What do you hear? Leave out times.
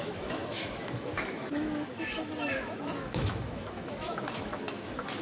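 Table tennis ball clicking off rackets and table in a few sharp, separate hits, over the murmur and chatter of spectators in a large hall.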